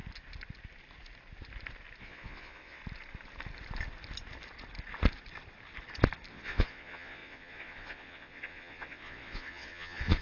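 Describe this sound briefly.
Downhill mountain bike ridden fast over loose gravel and rough grassy singletrack: tyre noise over the ground with frequent sharp knocks and clatter from the bike over bumps, and wind on the microphone.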